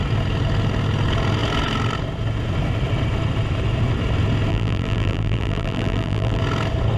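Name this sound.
motorcycle engine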